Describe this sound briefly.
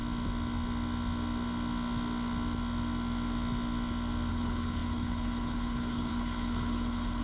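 Air-conditioning condenser unit running with a steady hum made of several fixed tones. Its compressor is energized but has failed and is not pumping: discharge and suction sit almost equal.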